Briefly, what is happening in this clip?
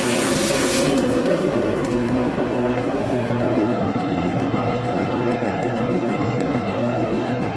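A steady low hum.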